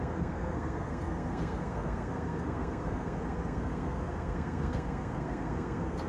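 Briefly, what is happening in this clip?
Steady cabin noise of an Airbus A320neo in flight: the even roar of airflow and engines heard from inside the cabin at a window seat, unchanging throughout.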